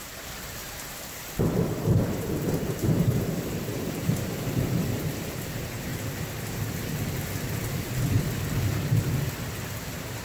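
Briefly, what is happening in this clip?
Thunder rumbling over steady rain.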